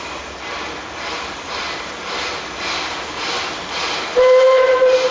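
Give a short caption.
Narrow-gauge steam locomotive approaching: a steady hiss.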